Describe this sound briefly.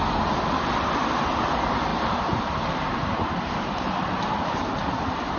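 City street traffic: cars passing through an intersection, a steady wash of engine and tyre noise.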